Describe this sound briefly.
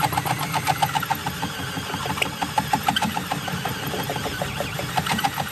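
Cordless drill driving a hole saw through the van's double-layer steel floor, the motor running under load with a fast, even chatter of the teeth cutting.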